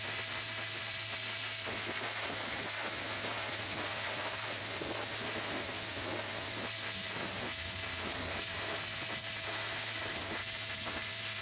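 Pressure-washer jet blasting wooden decking boards: a steady spraying hiss, with a steady low machine hum underneath.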